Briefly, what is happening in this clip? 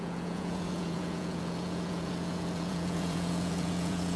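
An engine running steadily with an even low hum.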